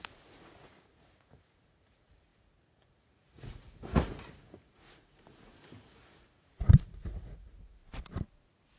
Body Fall Drop Sit Down on Sofa Bed
Falling Landing Body Hit Fall Soft